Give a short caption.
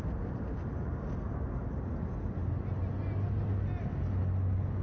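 Steady street traffic noise.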